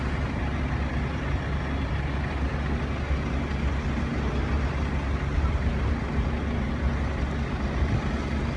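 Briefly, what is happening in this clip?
Steady low hum of a large vehicle's diesel engine idling, with no change in pitch.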